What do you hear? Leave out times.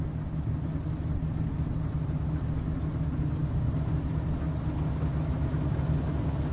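Tracked GAM combine harvester running steadily while harvesting rice, a continuous engine and machinery drone.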